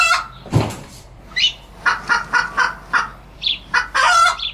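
A hen clucking and cackling: a quick run of short clucks, then a long drawn-out call near the end. There is also one brief thump about half a second in.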